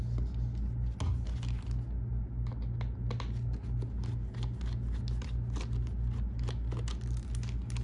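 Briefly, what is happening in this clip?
Precision screwdriver working the small screws out of a 2013 Mac Pro's metal I/O port panel: a run of light clicks and scratchy handling noise from the bit and gloved hands.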